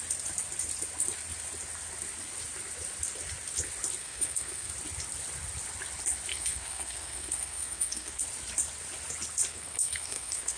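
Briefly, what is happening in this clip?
Light rain falling.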